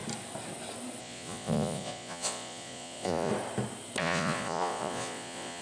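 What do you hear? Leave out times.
Metal parts of a 4R55E automatic transmission being handled and fitted, as the band pawl is set into the case: scattered clicks and clunks.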